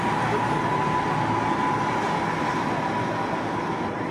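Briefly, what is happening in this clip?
Buses moving along a city street in traffic.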